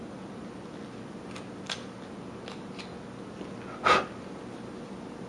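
Small carving knife snicking through wood as chips are cut from a miniature carving: a few faint sharp clicks, then one louder brief scrape about three and a half seconds in.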